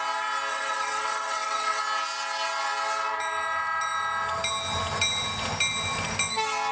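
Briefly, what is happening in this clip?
Diesel freight locomotive's air horn sounding the grade-crossing signal.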